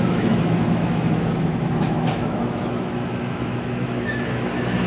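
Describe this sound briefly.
Road traffic passing close by on a highway.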